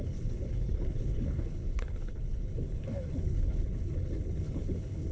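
Low, steady rumble of wind buffeting the boat-mounted camera's microphone, under a faint steady hum, with one sharp click about two seconds in.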